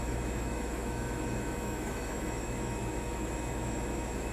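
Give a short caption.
Steady hum and fan hiss of air-conditioning equipment running, with a few faint, high, steady whining tones over it.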